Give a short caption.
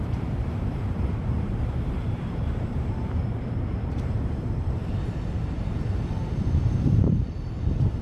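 Steady low rumble of city road traffic.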